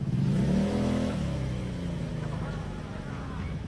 Sanmin, Kaohsiung - Next to schools